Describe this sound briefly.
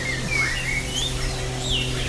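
Wild birds chirping with short scattered calls over outdoor background noise.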